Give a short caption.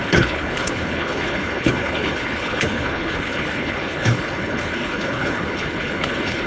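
Steady rushing of a nearby river, with a dozen or so short knocks and clicks at uneven intervals.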